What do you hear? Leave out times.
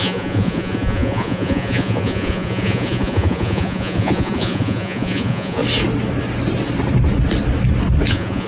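Eating rice and chicken curry by hand: fingers squishing and mixing wet rice and curry on a steel plate, with chewing and small wet mouth clicks throughout.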